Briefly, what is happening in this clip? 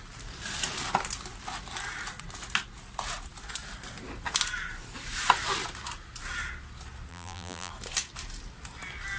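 Thin plastic bottle crinkling and crackling under the hands as onion sets are pushed into holes cut in its side, with scattered small clicks and rustles of soil and onion skins.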